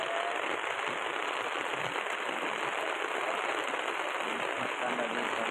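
Steady rain falling, a dense even noise of many small drop impacts.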